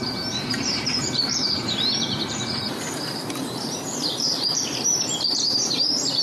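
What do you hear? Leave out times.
Small birds chirping, many short high calls coming and going throughout, over a steady outdoor background hiss.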